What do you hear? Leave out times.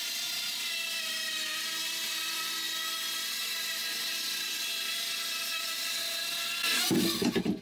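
Cordless power saw cutting through a wooden worktop, its motor running at a steady whine.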